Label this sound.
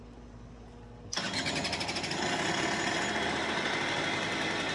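quad engine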